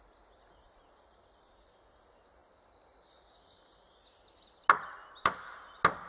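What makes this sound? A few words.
hammer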